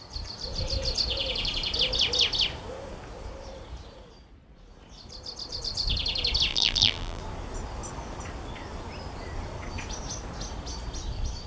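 Outdoor birdsong: a songbird sings two rapid, high trilled phrases about two seconds long, a few seconds apart, followed by fainter scattered chirps, over a steady low background noise.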